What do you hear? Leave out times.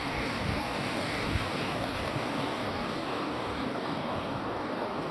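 Water flowing and splashing steadily down the granite channel of the Diana Memorial Fountain, tumbling over its stepped cascade and rippled bed.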